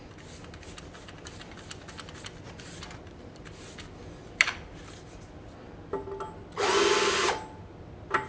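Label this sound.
power drill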